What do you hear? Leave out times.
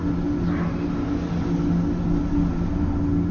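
A steady low mechanical hum.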